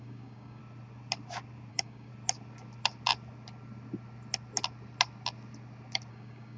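Computer mouse button clicks and scroll-wheel clicks, a dozen or so short sharp clicks at irregular spacing, over a steady low electrical hum.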